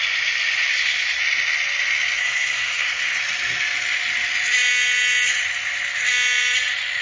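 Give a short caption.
Onboard sound of an N-scale EMD SD9 model diesel locomotive, played through its tiny built-in speaker.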